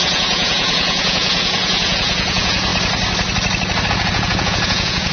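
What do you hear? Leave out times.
Homemade engine-driven circular sawmill ripping a hardwood log lengthwise: the engine runs steadily under load beneath the high, steady hiss of the large blade cutting through the wood.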